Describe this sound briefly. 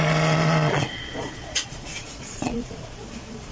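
Portable 24-hour blood pressure monitor's pump inflating the cuff.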